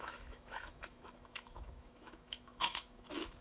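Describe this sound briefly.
A person eating close to the microphone: chewing.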